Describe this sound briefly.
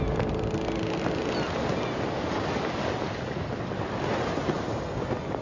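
Steady wind rushing.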